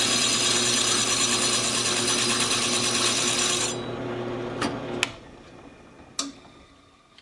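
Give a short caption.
Drill press spinning an abrasive honing disc against a drilled motorcycle brake disc: a loud, steady grinding hiss over a motor hum.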